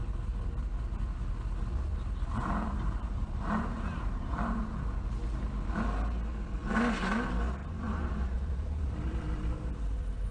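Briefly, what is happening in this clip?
A car's engine running steadily, heard as a low rumble from inside the cabin.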